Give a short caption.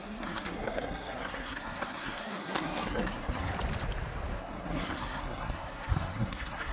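Choppy sea water sloshing and splashing around a small bamboo raft, with wind buffeting the microphone.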